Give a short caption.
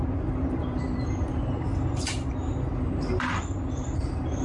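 Sticky tape being pulled from its roll and pressed and rubbed onto a paper-covered frame: a few short rasps and handling taps.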